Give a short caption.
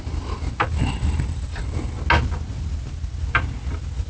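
Scattered clicks and knocks.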